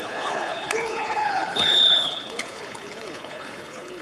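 Arena crowd hubbub: many overlapping voices with no clear words. There is a sharp knock about a second in and a short high tone about two seconds in, after which the sound grows a little quieter.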